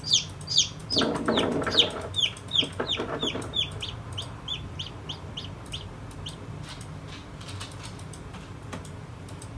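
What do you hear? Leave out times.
Newly hatched chicken chick peeping.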